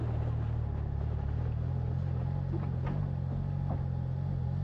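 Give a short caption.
Jeep Wrangler TJ driving slowly along a snowy dirt trail: a steady low engine drone with tyre and road noise.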